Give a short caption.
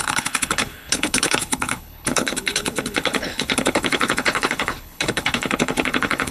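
Chef's knife chopping an onion on a wooden cutting board.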